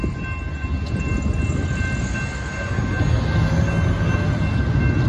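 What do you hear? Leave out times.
Railroad crossing warning bell ringing steadily while the crossing gate arms lift, over a low rumble.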